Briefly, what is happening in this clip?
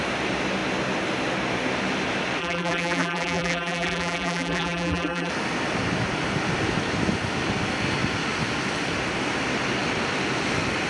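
A De Havilland Canada Dash 8-400's twin Pratt & Whitney PW150A turboprops running at taxi power: a steady high whine over a dense, even propeller drone.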